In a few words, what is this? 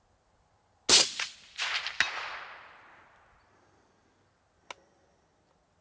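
rifle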